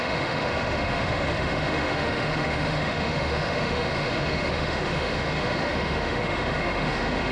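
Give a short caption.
Airbus A319 airliner's turbofan engines at idle as it taxis onto its stand: a steady whine made of several fixed tones over a low rumble.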